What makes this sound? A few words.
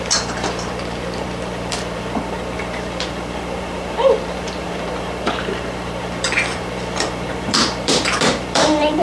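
plastic egg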